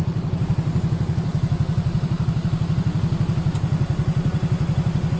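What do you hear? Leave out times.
Motorcycle engine idling steadily, heard from close behind the rider on the pillion.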